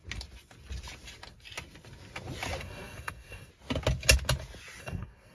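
Seatbelt being drawn across and buckled in a car cabin: faint rustling and small clicks, then a quick cluster of louder clicks and knocks about four seconds in as the buckle latches.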